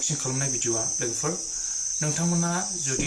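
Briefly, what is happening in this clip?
A steady high-pitched drone of insects, continuous under a man talking.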